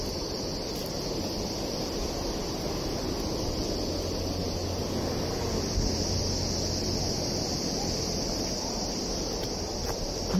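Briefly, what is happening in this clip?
Steady high-pitched chirring of insects, unbroken throughout, over a low outdoor rumble.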